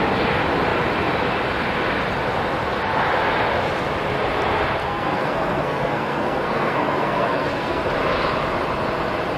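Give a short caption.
Twin-engine jet airliners heard from beside the runway.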